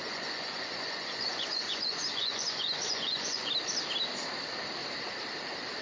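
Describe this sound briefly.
Insects trilling in a steady, high, unbroken drone.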